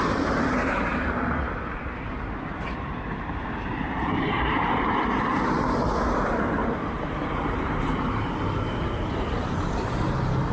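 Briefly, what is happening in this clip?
Road traffic: two vehicles pass one after the other, each a swelling rush of tyre and engine noise that rises and fades.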